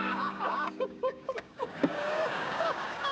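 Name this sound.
laughter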